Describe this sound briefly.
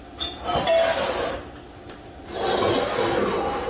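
Ceramic mugs and small kitchen decorations being set down and moved on a countertop: scattered clinks and knocks.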